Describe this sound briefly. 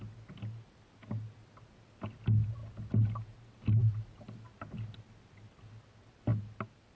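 Small waves lapping against a kayak hull: irregular dull knocks and slaps, coming in clusters with short lulls.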